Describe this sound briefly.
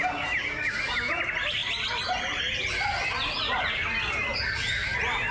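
Many white-rumped shamas (murai batu) singing at once in a contest, a dense, unbroken chorus of overlapping whistles and fast, sliding notes.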